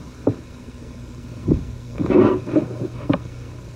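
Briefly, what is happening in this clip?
A handheld game console being handled and its buttons and touchscreen tapped.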